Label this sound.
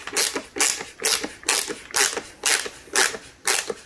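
screwdriver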